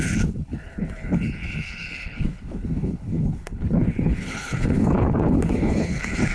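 Sheep and lambs bleating: several long, drawn-out calls that overlap, some higher-pitched. A low rumble on the microphone grows louder about five seconds in.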